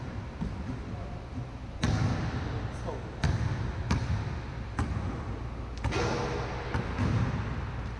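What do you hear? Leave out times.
A basketball bouncing on a court in uneven runs of sharp, single bounces, with players' voices now and then.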